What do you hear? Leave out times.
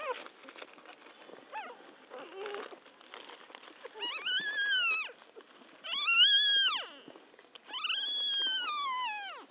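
Three-day-old newborn puppies crying.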